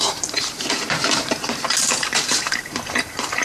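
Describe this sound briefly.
A person chewing a mouthful of sausage salad (strips of Lyoner sausage and Emmentaler cheese in dressing), heard as a run of small irregular wet clicks and smacks.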